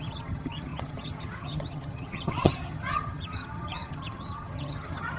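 A brood of ducklings peeping constantly, many short high peeps overlapping one another. About two and a half seconds in there is one sharp, louder knock.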